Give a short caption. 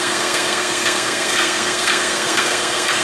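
Neptune 500 series hydraulic diaphragm metering pump running.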